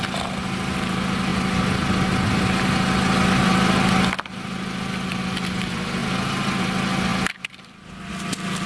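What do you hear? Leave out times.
A car's tyre rolls over a hard plastic mask with an aluminium soda can inside, crushing both with sharp cracks and crunches, while the car's engine runs with a steady low hum.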